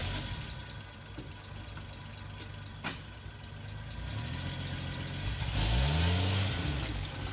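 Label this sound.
truck engine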